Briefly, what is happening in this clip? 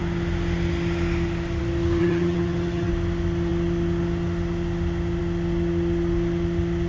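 Parked rear-loading garbage truck's engine running with a steady, unbroken hum.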